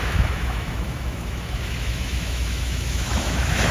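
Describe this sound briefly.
Wind blowing across the microphone: a steady low rumble under an even hiss.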